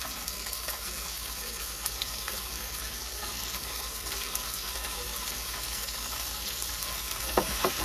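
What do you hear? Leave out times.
Flour-coated croaker fish deep-frying in the oil of an electric deep fryer.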